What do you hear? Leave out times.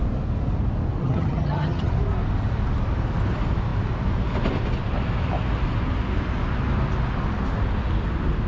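Busy street ambience: a steady rumble of road traffic beside the walkway, with passers-by talking.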